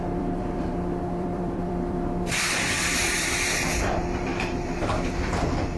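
Steady hum of a JR 115-series electric multiple unit. About two and a half seconds in comes a sudden loud hiss of compressed air from the train's pneumatic equipment, strongest for about a second and a half, then fading away with a few soft clicks.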